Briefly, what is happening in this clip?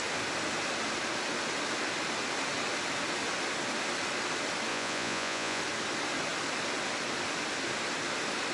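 Waterfall pouring down a rock ledge into a pool: a steady, even sound of falling water.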